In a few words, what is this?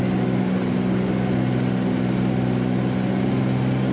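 engine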